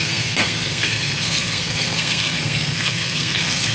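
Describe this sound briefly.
Fish steaks frying in hot oil in an iron kadai, a loud sizzle as a piece is laid in the oil.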